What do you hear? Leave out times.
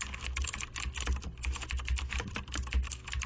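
Computer keyboard typing.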